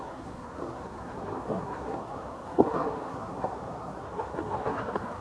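Hooked rainbow trout splashing and thrashing at the water's surface while being played on a fly rod: irregular small splashes, with one sharper splash about two and a half seconds in.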